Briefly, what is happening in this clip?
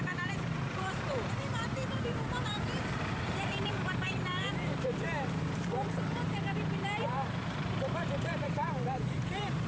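Indistinct chatter of several people, with a steady low rumble of street traffic underneath.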